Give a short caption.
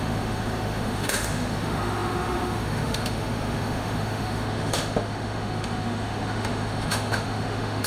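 TIG welding torch making short tack welds on steel grate bars.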